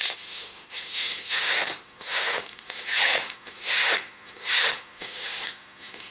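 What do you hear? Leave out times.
A sheet of white paper being folded by hand: a string of short, irregular rustles as the paper is creased and smoothed flat.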